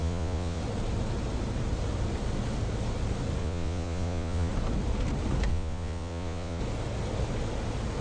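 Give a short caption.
Mitsubishi Fuso heavy truck cruising on a wet expressway: a steady low engine drone under constant road noise and tyre hiss from the rain-soaked road, with a faint steady whine held throughout.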